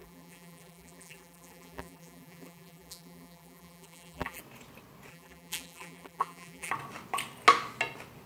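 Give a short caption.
Someone eating curry rice and cabbage kimchi: chewing and biting with small crunches, and scattered sharp clicks of a spoon and chopsticks against the plate.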